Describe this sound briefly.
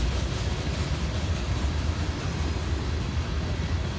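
Freight train's cars rolling past: a steady, loud rumble of steel wheels on the rails, from a line of tank cars, covered hoppers and boxcars.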